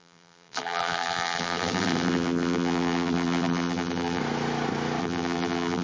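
Electric-start gasoline portable generator (GP-9500EB) starting on choke: the electric starter cranks it about half a second in, the engine fires at once and speeds up, then settles into steady running within a couple of seconds.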